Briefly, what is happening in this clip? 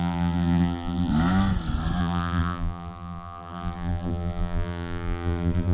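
Radio-controlled aerobatic model airplane flying, its propeller engine note rising and falling repeatedly in pitch as it throttles through manoeuvres and makes passes.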